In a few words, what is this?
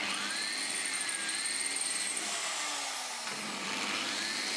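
electric drill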